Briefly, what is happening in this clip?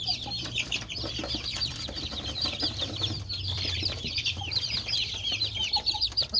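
A flock of about forty 35-day-old kampung chicks peeping continuously, many short high calls overlapping into a constant chorus.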